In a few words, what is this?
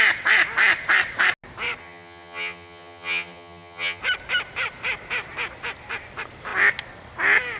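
duck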